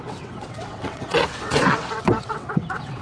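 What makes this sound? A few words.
mortar and pestle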